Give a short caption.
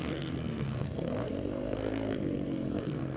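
Yamaha motocross bike engine, heard from the rider's helmet, revving up and down over and over as the throttle is worked and gears are shifted around the track.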